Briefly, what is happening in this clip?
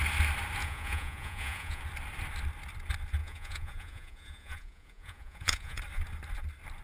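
Mountain bike ridden over rough trail, heard through an action camera's microphone: low wind buffeting on the mic and rolling noise that rises and falls.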